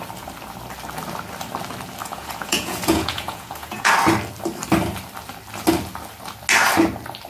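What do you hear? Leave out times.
A steel spoon stirring thick raw-banana and coconut curry in a non-stick pan, scraping the pan in irregular strokes, a few louder than the rest, over the low bubbling of the simmering curry.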